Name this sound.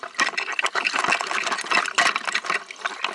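bubbles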